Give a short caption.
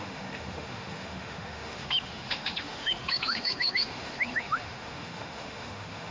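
Birds calling.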